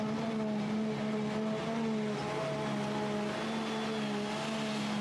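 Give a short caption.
Claas Jaguar self-propelled forage harvester running hard under load as it chops green haylage crop and blows it into a truck trailer: a loud, steady engine-and-cutterhead drone whose pitch wavers slightly.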